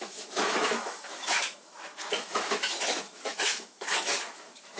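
Small metal medals and trinkets clinking and rattling together in irregular bursts as they are handled and put into a box.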